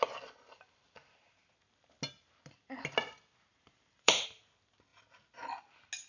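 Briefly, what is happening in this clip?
Metal fork and knife clinking and scraping against a plate in scattered clinks.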